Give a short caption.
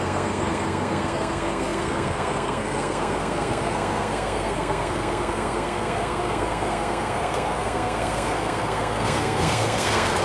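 Inside a Scania OmniCity single-deck bus under way: the steady drone of its nine-litre five-cylinder diesel engine and drivetrain, with whines that slowly rise and fall in pitch.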